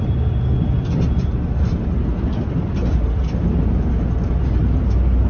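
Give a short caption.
Steady low rumble of a Volvo B11R coach on the move, its diesel engine and road noise heard from the front of the cabin, with a few faint ticks.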